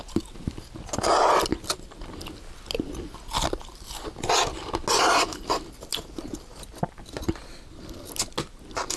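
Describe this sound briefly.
Close-miked chewing of freezer frost: irregular crunches and crackles as the packed ice crystals are bitten and ground between the teeth.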